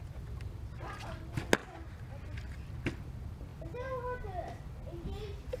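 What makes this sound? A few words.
water bottle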